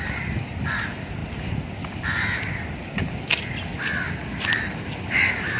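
A bird giving short, harsh calls about once a second, over a low steady rumble.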